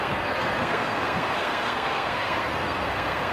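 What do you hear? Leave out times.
Double-stack intermodal freight train rolling past: the container cars' wheels on the rails make a steady rumble, with a few sharp clanks and faint, thin high squeals.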